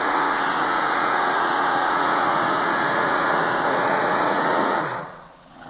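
Heavy modified pulling tractor's supercharged engines running flat out while it drags the weight-transfer sled down the track. About five seconds in, the throttle comes off at the finish and the engines wind down quickly in pitch and loudness.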